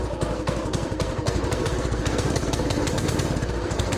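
Small four-stroke go-kart engine running steadily, with an even, rapid firing beat. It has just been relieved of overfilled crankcase oil: it sounds a little better but still runs poorly.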